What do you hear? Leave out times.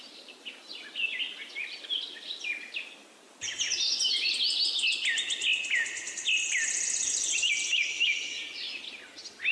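Small birds chirping and twittering in bursts of quick, high trills, several calls overlapping, with short lulls between the bursts.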